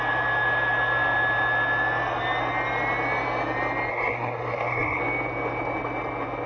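Jet aircraft engine noise: a steady rush with a high whine that slowly rises in pitch, fading a little toward the end.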